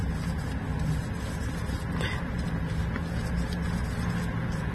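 Soft scrubbing swish of a large brush spreading wet gouache across paper in back-and-forth strokes, over a faint steady low hum.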